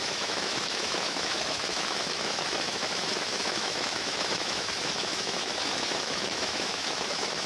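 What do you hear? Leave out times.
A moment of silence.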